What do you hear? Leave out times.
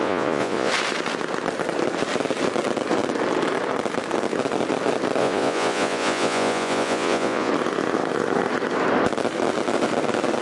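Aerial fireworks bursting overhead in quick succession: dense, unbroken crackling and popping.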